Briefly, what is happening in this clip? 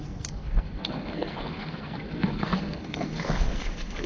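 Steady rush of river water.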